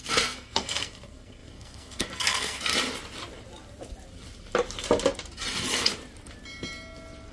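Irregular clattering and scraping of household objects in short bursts, with a brief steady ringing tone about seven seconds in.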